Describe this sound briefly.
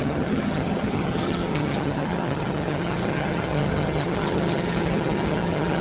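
Interior noise of an Alexander Dennis Enviro400 double-decker bus heard from the upper deck while it drives. A steady low engine and road rumble grows gradually louder.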